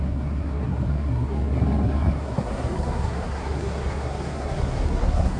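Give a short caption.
A 1994 Ruud UPND 3-ton packaged heat pump running in heat mode, its compressor and outdoor fan making a steady low hum with a rush of air.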